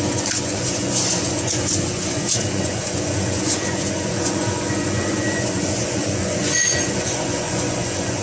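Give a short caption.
Steady machinery hum with scattered light clicks as roll film is threaded by hand through the straw packing machine.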